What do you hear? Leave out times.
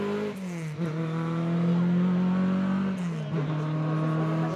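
Historic rally car's engine revving hard under full acceleration up a run of hairpins. Its pitch climbs and drops back again and again as it changes gear and lifts off for the bends.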